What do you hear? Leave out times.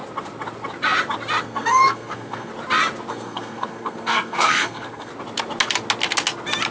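A house full of caged brown laying hens clucking and squawking, many short calls overlapping throughout, over a low steady hum.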